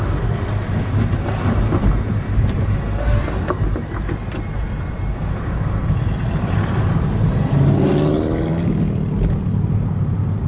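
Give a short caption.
A car's engine and tyres heard from inside the cabin as it moves off and drives slowly.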